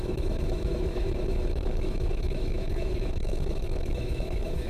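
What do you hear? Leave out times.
Steady rumble of a car driving at road speed, engine and tyre noise as picked up by a dashboard camera inside the car.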